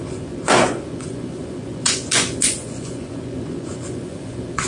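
Sharp clicks of a Dell XPS 17 laptop's bottom cover snapping loose from its retaining clips as a guitar pick is run along the seam: one about half a second in, three in quick succession around the middle, and a faint one near the end.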